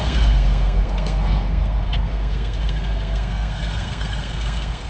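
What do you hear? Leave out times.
Outdoor street ambience.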